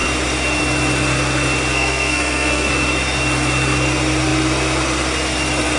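Handheld electric mixer running steadily with its beaters in a plastic mixing bowl of cookie dough: an even motor whir with a steady high whine over it.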